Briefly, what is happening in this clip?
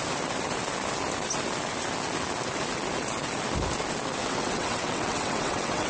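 Heavy rain falling steadily on leaves, grass and a flooded footpath: a dense, even hiss with scattered sharper drop ticks.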